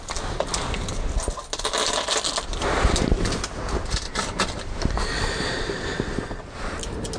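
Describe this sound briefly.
Clear plastic kit parts bag full of small screws crinkling as it is handled, with small metal parts clicking inside.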